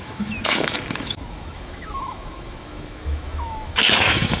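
Two loud, hissing bursts of noise, each under a second long and about three seconds apart, with a few faint, short falling bird chirps between them.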